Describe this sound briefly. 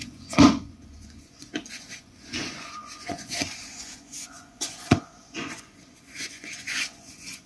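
Thin paper books and booklets being handled and leafed through: pages and card covers rustle, slide and tap against one another in short, irregular bursts.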